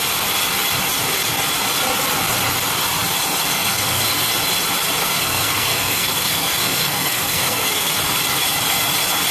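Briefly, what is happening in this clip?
Horizontal band sawmill running its blade through a log: a steady, unbroken sawing noise with a hiss and constant high tones.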